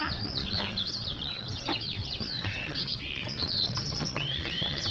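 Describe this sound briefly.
Birds singing outdoors: a continuous stream of quick, high chirps sliding up and down, over a low steady background rumble.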